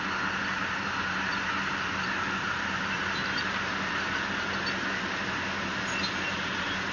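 A huge flock of geese calling in flight, thousands of voices blending into one steady, dense din, over a steady low hum.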